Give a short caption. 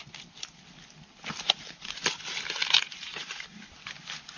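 Dry spruce twigs and birch bark crackling and crinkling as they are handled and packed into a split-stick torch.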